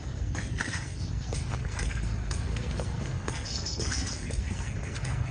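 Outdoor background noise: a steady low rumble with scattered faint clicks, and a brief burst of high chirping about three and a half seconds in.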